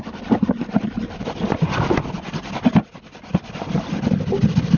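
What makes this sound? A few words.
scrubbing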